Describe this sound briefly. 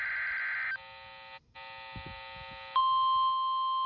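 NOAA Weather Radio SAME header data bursts, a harsh buzzy screech sent in repeats with short gaps, heard through the small speaker of a RadioShack 12-254 weather radio.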